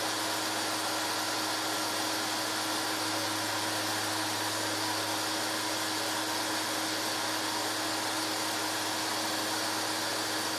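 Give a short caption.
Steady whir of a film projector's motor and cooling fan running, with a constant low hum and a steady tone beneath it.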